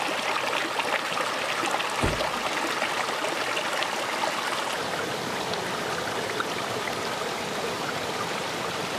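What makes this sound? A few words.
stream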